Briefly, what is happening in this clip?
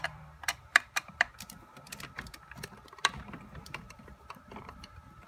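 Screwdriver working the screws of a water pump's plastic top cover.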